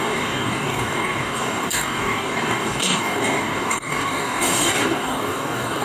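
Kitchen utensils clacking: a light click, then about a second later a sharp, louder clack like a steel knife set down on the wooden cutting board, over a steady faint hum. Near the end a short rush of hissing from a pot of boiling potatoes as its lid is lifted.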